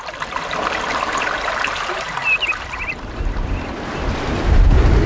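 Gentle wash of shallow sea water on a sandy beach, with short bird calls twice, about halfway through and near the end. A deeper low rumble swells about five seconds in.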